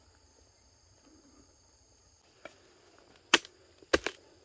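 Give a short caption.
Rotten palm-trunk fibre being torn and broken apart by hand, with scattered crunches and snaps.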